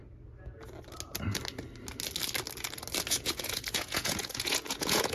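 Foil wrapper of a 2021 Donruss Optic football card pack crinkled and torn open by hand. The dense crackle starts about half a second in, with a sharp rip just before the end.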